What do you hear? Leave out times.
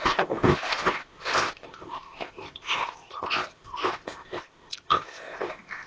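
Crushed matcha ice being bitten and chewed close to a clip-on microphone.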